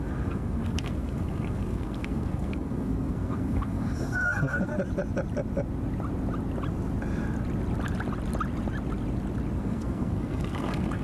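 Mallard ducks calling as they paddle up to be fed, with a quick run of short quacks about four and a half seconds in and scattered softer calls, over a steady low rumble.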